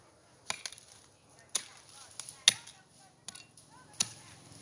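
Hoe blade chopping into dry earth, six sharp strikes roughly a second apart. A low hum comes up near the end.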